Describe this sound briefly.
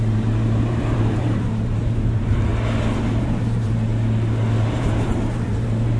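Wind turbine running: a steady low hum under a light rush of wind.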